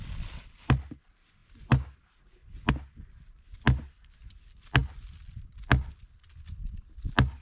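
Wood being chopped with an axe: sharp, regular strikes about once a second, eight blows in all.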